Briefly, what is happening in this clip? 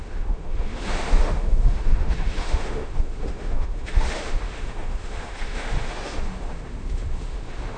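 Wind buffeting the microphone with a deep rumble, joined by several surges of rushing, water-like noise.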